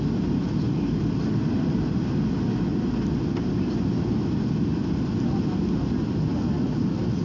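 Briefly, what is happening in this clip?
Airliner cabin noise during the descent to landing: a steady low roar heard from inside the cabin.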